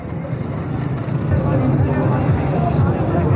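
Market crowd noise: background voices chattering, with a motor vehicle's engine running close by that grows louder after about a second and a half.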